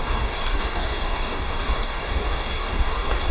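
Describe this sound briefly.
Steady rush of a shallow rocky stream cascading over stones.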